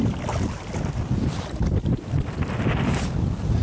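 Wind buffeting the microphone over choppy lake water, with a hooked crappie splashing at the surface beside the boat. The rumble is uneven, with a few brief, sharper splashes and knocks.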